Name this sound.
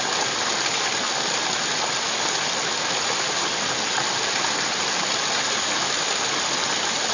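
rain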